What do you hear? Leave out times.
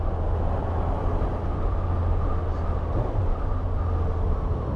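Honda CBF600's inline-four engine running under way, with steady road and wind noise.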